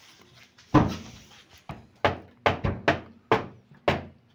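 A wooden cooking stick knocks against the side of an aluminium pot as stiff ugali is stirred and mashed. There are about eight sharp knocks, starting about a second in, and the first is the loudest.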